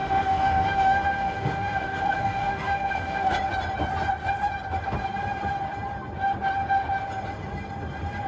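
Narrow-gauge steam train running slowly, its carriages rumbling and clicking over the track, with a steady high-pitched whine held at one pitch throughout.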